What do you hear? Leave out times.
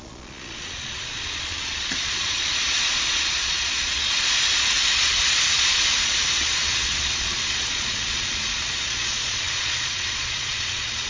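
Long steady hiss of breath blown through soft aquarium air tubing into the beacon's vent.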